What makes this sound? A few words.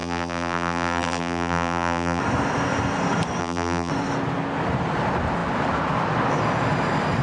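streetcar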